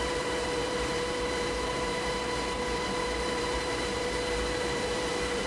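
HH-60G Pave Hawk helicopter in flight, heard from inside the cabin: a steady rushing noise with a low rumble and a steady whine of several high tones.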